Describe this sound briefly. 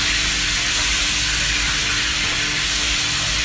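Floured lobster meat frying in hot oil in a pan: a steady, loud sizzle.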